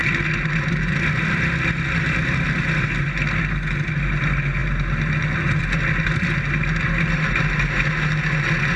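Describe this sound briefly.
Dirt-track race car engine running steadily, heard from inside the cockpit, a loud even drone with little change in pitch.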